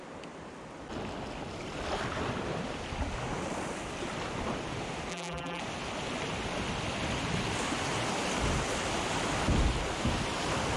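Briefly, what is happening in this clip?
Whitewater rapids rushing and splashing around a kayak as it runs down through them, with wind on the microphone.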